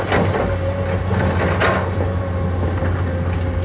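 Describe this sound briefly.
Komatsu PC200 hydraulic excavator's diesel engine running steadily under digging load, with a low hum and a constant whine. Its steel bucket scrapes and knocks against rock several times.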